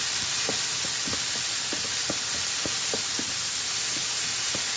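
Diced onion, carrot and green pepper sizzling steadily in a frying pan while being stirred with a wooden spatula, which gives light knocks against the pan about three times a second.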